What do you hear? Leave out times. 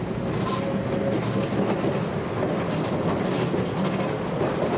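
Melbourne W-class tram running along street track.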